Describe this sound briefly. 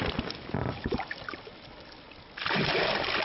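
Water splashing and sloshing around a small inflatable packraft, with scattered knocks and rustles of handling.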